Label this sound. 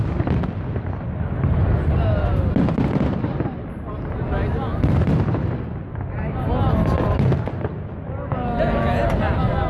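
fireworks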